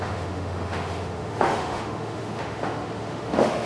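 Soft footfalls of a person doing walking lunges with a sandbag on rubber gym flooring: a few muffled thuds, the clearest about one and a half seconds in and again near the end, over a faint steady hum.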